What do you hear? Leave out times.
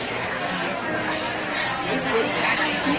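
Busy restaurant dining room: many people talking at once, with dishes and cutlery clinking.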